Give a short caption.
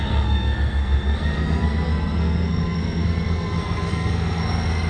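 ScotRail Class 158 diesel multiple unit running past close by, its diesel engines and wheels on the rails making a heavy rumble.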